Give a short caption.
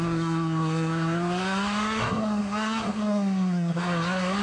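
A 4x4 vehicle's engine running hard at high revs.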